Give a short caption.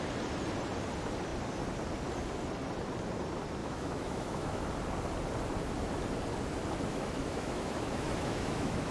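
Storm ambience: a steady rush of wind, rain and surf, even throughout with no distinct events standing out.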